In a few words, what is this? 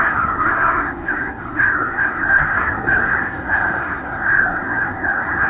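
crow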